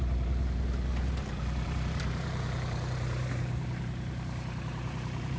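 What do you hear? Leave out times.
Mini excavator's diesel engine running steadily under digging load, rising and falling slowly in strength.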